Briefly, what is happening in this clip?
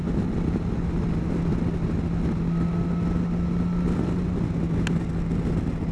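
BMW S1000 XR's inline-four engine at a steady highway cruise.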